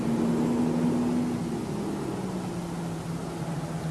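A steady low mechanical hum over an even background rush, with a slightly higher tone in the hum dropping out about one and a half seconds in.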